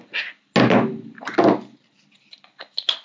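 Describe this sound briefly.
Irregular light thunks and taps of craft tools being handled on a cutting mat.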